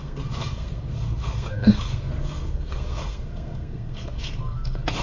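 A pause in grating: a low steady background hum with one small knock about two seconds in. Near the end, jaggery scrapes across a steel hand grater as grating starts again.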